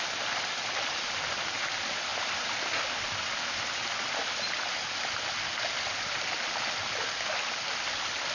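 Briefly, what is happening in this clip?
Shallow stream pouring over a small waterfall: a steady, even rush of water.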